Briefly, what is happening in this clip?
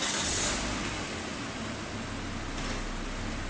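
Car wash machinery humming steadily while the motorized exit doors fold open.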